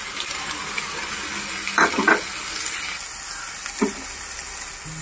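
Onions, green chillies, potato pieces and freshly added shredded cabbage frying in oil in a non-stick kadai: a steady sizzle, with brief sharper sounds about two seconds in and again about four seconds in.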